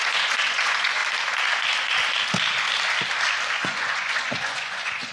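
Audience applauding, dense clapping that thins and fades out near the end, with a few soft low thumps.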